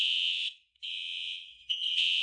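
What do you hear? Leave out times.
Simplex fire alarm horn strobes sounding in alarm.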